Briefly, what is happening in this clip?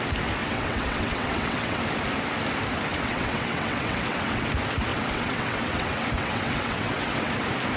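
Steady rain falling, an even hiss with no pauses.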